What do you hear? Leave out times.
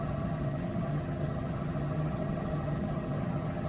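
Bell 206 JetRanger III helicopter in flight, heard from inside the cockpit: a steady turbine whine from its Allison 250 turboshaft engine over a fast, low beat from the two-blade main rotor.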